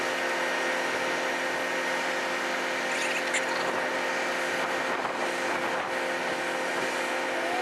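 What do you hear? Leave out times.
Wheel loader's diesel engine running steadily under load as its boom lifts the overturned plane.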